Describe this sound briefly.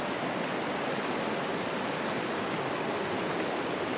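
Shallow mountain creek rushing over rocks and riffles, a steady, even rush of water.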